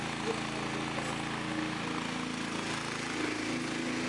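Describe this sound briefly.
Small engine of a stand-on mini wheeled skid steer loader running steadily as the machine drives and turns.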